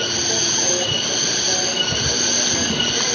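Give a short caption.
Cicadas (tonggeret) chorusing in the afternoon.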